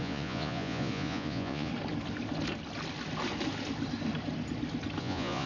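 Water splashing and rushing around a swimmer towed on a line behind a moving sailing yacht, over a steady low hum from the yacht's engine. There is a sharper splash or knock about two and a half seconds in, as he reaches the stern.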